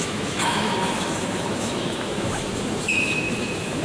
Binaural soundwalk in Basilica di San Marco.
OLYMPUS LS-100